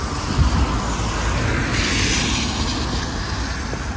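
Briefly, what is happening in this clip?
City road traffic going by: a steady low rumble.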